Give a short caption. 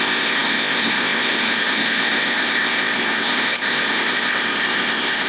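Irrigation water-pump motor running with a steady hissing whine.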